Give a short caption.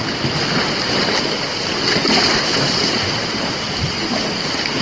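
Sea surf washing steadily on a rocky shore, swelling a few times.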